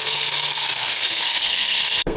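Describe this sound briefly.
Drill Master corded 4-1/2 in angle grinder switched on and run steadily, grinding a metal piece held in a vise.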